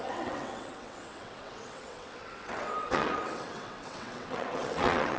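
Electric RC touring cars running laps on an indoor carpet track, their motors whining in the reverberant hall. The sound swells as cars pass close, about two and a half seconds in and again about four and a half seconds in.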